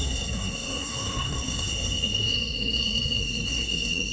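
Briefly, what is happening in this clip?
Double-stack intermodal freight train rolling through a curve, its wheels squealing against the rail.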